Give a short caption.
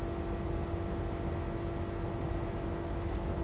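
Inside the cabin, the Subaru Crosstrek's 2.5-litre flat-four boxer engine under full throttle, held at one steady high pitch by the CVT while the car keeps gaining speed, over a steady rumble of road and wind noise.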